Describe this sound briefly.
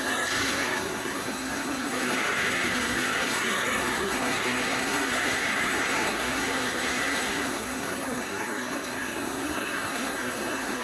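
Nexturn LX-20B Swiss-type CNC lathe running with a steady machine hum.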